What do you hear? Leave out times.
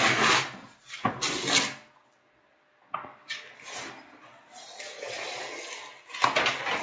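Wallpaper being torn and peeled off a wall in long strips, the paper crackling and rustling as it is pulled and handled.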